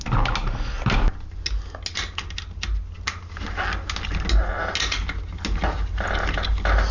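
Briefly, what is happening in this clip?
A 5mm Allen key undoing a bolt on a motorcycle's plastic rear fender assembly: irregular light clicks and taps of the metal key against the bolt head and plastic as it is fitted and turned.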